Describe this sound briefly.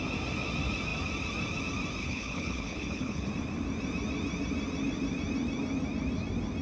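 Southeastern Class 707 electric multiple unit, two units coupled, running in along the platform as it arrives: a steady rumble of wheels on rails with a high electric whine over it.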